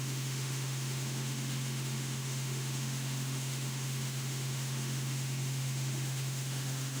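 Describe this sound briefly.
A steady low hum with a constant hiss over it, unchanging throughout.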